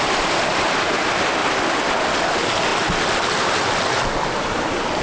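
Steady rushing of a nearby creek, with a couple of soft low bumps from the camera being moved.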